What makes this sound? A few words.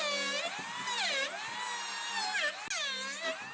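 power tool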